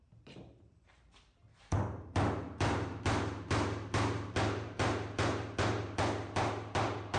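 Hammer driving a wooden dowel into an offset drawbore hole in a tabletop's breadboard end: one knock, a few light taps to start it, then a steady run of about fourteen hard blows, a little over two a second. The offset hole pulls the breadboard tight to the top, and this dowel sets well.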